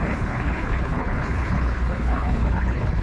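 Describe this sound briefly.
Busy city street traffic: a steady low rumble of passing cars and buses, with scattered snatches of passers-by's voices.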